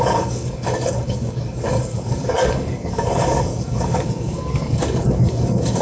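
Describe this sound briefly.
Shopping cart rolling across a smooth store floor.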